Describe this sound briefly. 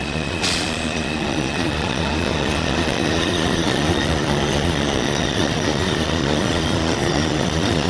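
A subway train rolling slowly past on an elevated steel track.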